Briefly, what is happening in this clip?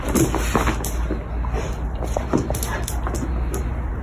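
Two Rhodesian ridgebacks playing over a rug.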